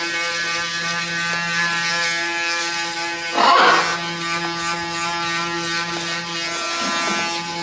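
Rotary electric shaver running against a man's chin, a steady buzzing hum. About halfway through there is one short, loud burst of sound.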